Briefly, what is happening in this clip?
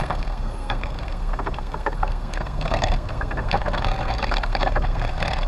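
Jeep Wrangler driving over a rough dirt trail: a steady low engine and drivetrain rumble with frequent irregular clattering and rattling over the bumps.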